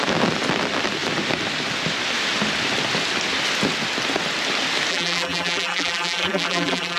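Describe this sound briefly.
Heavy rain falling steadily: a dense, even hiss of rain hitting the ground and surfaces, flecked with the fine ticks of individual drops.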